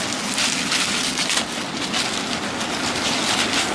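Loose small granules rustling and pattering as they are scooped by the handful out of a car seat and footwell, with scattered sharp ticks of grains landing.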